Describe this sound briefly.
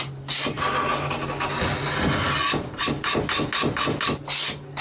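Steel card scraper scraping dark stain off the rounded edge of a wooden table panel, in hand strokes.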